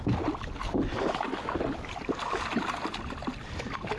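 Irregular clicks and knocks aboard a fishing kayak while a freshly landed sea bass is handled, over the steady noise of wind and water.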